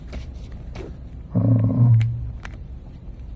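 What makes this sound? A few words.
handling noise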